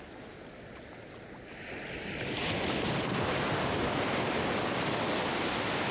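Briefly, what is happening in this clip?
A small ocean wave breaking on a sandy beach.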